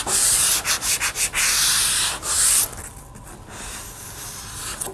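Waxing cork rubbed back and forth over the grip zone of a cross-country ski, smoothing freshly ironed base grip wax into an even layer. A run of quick hissing strokes and one longer stroke, dropping to faint strokes after about three seconds.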